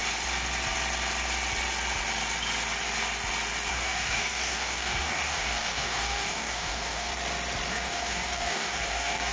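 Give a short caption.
Homemade tin-can Stirling engine running steadily at high speed, its flywheel and piston whirring with a slight vibration.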